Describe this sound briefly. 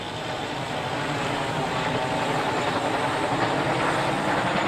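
Chainsaw running at high revs and cutting, its pitch wavering up and down as it loads in the wood, in two long spells. Between the spells there is a steadier, noisier engine sound.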